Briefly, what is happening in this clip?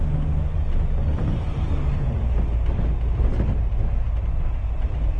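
Interior of a double-decker bus on the move: steady engine drone and road rumble.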